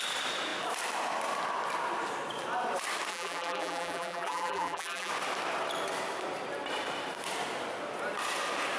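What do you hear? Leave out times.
Badminton rally.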